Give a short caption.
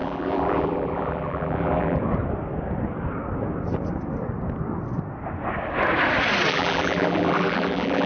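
Racing airplanes flying low past, one after another.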